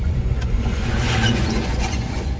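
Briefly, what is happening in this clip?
Car driving on a road, heard from inside the cabin: a steady low rumble of engine and tyres.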